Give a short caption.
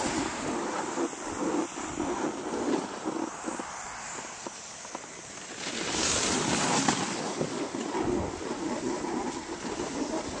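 Edges sliding and scraping over packed, groomed snow on a fast downhill run, with wind buffeting the microphone.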